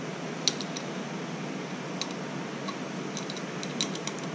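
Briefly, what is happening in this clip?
Small metallic clicks and taps of hand tools and fingers working the tool bit and set screw of a fly cutter on a stopped Bridgeport mill spindle.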